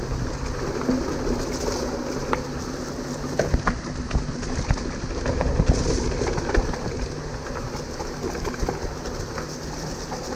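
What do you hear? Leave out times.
Hardtail mountain bike ridden fast down a dirt trail, heard from a camera on the rider: steady wind noise and tyre rumble on dirt.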